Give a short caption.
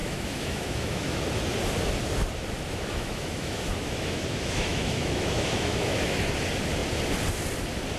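Strong storm wind buffeting the microphone in gusts over the steady rush of a rough sea with breaking waves.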